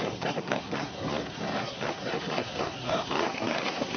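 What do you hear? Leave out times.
ATV engine running and revving unevenly under load as the quad climbs through dense brush.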